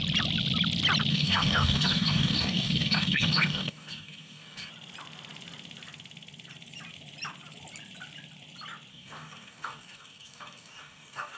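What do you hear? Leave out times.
A lek of male sharp-tailed grouse calling: many short clucks, cackles and clicks overlapping.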